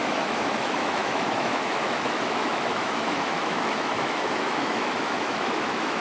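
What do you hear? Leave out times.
A steady rush of stream water cascading over rocks and splashing into pools.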